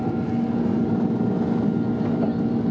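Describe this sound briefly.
Boeing 767's Rolls-Royce RB211 turbofans at takeoff thrust, heard from inside the cabin during the takeoff roll and lift-off: a steady roar with several held tones.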